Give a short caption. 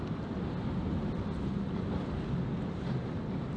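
Yamaha 200 hp outboard motor on a center-console boat running with a steady low hum as the boat moves off, mixed with wind buffeting the microphone and water wash.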